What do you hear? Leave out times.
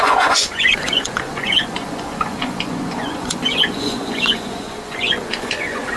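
Hand file rasping in quick strokes along the edge of a basswood bass guitar body, shaping a carved edge.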